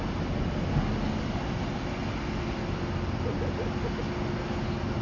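Steady drone of heavy equipment engines running at a constant pitch and level, with no revving or cutting.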